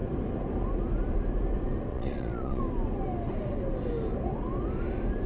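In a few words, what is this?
siren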